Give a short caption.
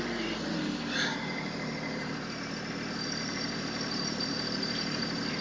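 TYM T264 compact tractor's diesel engine running as it drives a PTO rotary tiller through clay soil.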